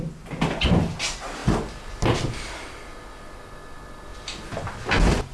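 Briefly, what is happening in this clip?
Small fridge door being opened.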